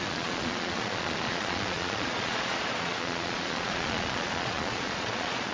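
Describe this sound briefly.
Tropical cyclone wind and heavy rain: a loud, steady rushing noise as gusts tear through trees and rain pours down.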